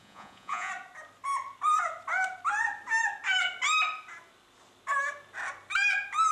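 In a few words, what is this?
puppy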